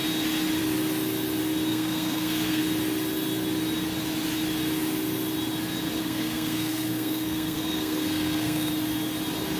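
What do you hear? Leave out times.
Carpet-cleaning extraction wand, set at 300 PSI, spraying and vacuuming water back out of the carpet as it is worked across: a steady rushing suction with a constant hum.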